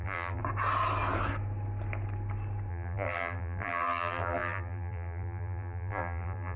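Spoon stirring and folding thick fruit cake batter in a stainless steel pan, scraping in three spells. The spoon knocks sharply against the side of the pan three times.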